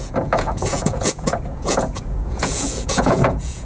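Aerosol lithium-grease spray hissing in short bursts onto the bottom of a 3D printer's Z-axis lead screw, the longest hiss about two-thirds of the way through. Clicks and knocks of the can and hands against the printer run throughout.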